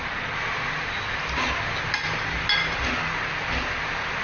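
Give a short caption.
Metal spoon and fork clinking and scraping against a ceramic plate while eating noodles.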